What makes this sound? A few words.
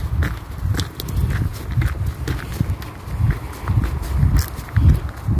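footsteps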